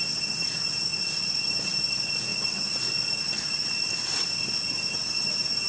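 Steady high-pitched insect drone, several shrill tones held unbroken at an even level.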